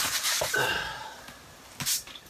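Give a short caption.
Slush and ice crunching and scraping as it is scooped and handled with an ice skimmer.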